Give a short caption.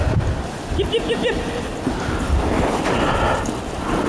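Husky sled team running over snow, paws pattering and harness moving.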